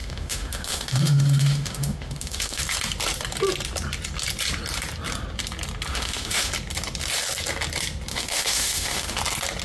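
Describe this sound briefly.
Foil booster-pack wrapper crinkling and crackling in the hands as it is crumpled and torn open, a dense run of small crackles.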